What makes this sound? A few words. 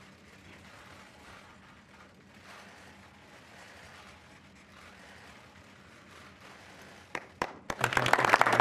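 applause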